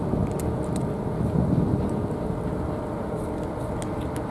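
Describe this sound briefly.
Low, uneven rumble of wind buffeting the microphone outdoors, swelling in gusts, with a few faint clicks.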